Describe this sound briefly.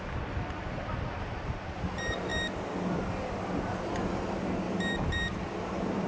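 Homemade ice-bucket cooler's microwave-oven fan motor running with a steady low hum.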